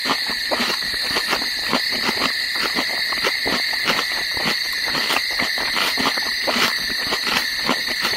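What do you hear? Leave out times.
Night-time insect chorus, a steady high cricket trill.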